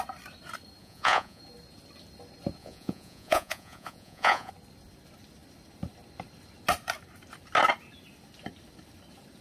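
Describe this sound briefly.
Heavy chopping knife striking and splitting bamboo tube sections.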